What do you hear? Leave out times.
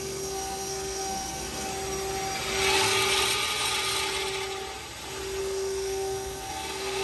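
Nakamura Tome WT100MMY CNC turning center running a cycle with no part being cut.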